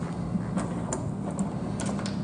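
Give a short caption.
Small metal bolts, nuts and washers clicking faintly and at irregular times as they are handled and set down on a plywood workbench, over a low steady hum.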